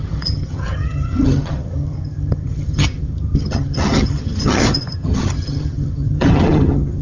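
A cat meows briefly about a second in, then plastic knocks and rustles as the cat in its plastic cone collar is handled on a plastic carrier, the loudest knock about six and a half seconds in.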